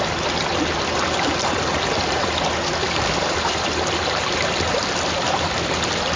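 Shallow stream flowing over stones, a steady rushing of water heard close up.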